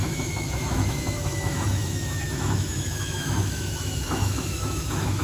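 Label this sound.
washing machine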